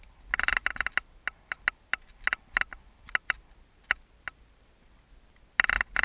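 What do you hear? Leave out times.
A cyclocross bike rattling and clattering as it rolls down a rough dirt trail, with rushing noise that comes and goes.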